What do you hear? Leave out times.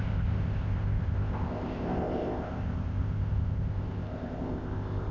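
A car driving along a road, with steady engine and road noise throughout. A pitched engine-like tone rises and falls several times.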